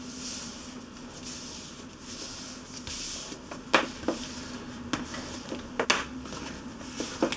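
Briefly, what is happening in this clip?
Paper cover being folded and creased with a bone folder: paper rustling and rubbing.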